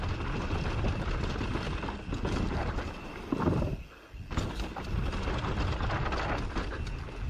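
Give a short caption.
Mondraker Summum 2021 downhill mountain bike ridden fast down a dry dirt trail, its tyres rolling over dirt and stones with steady rattling noise from the bike and wind on the microphone.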